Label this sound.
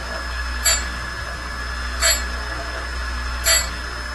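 ticking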